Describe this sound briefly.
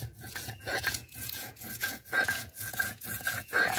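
Spice paste being ground on a flat stone slab with a stone roller (shil-nora).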